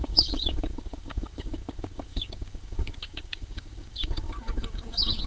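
Barn owl adult shuffling and working over its downy chicks in the nest, making a run of faint scratchy clicks and rustles. Short high chirps from the young chicks come about half a second in and again near the end.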